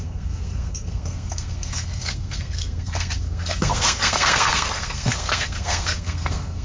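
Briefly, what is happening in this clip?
A steady low hum.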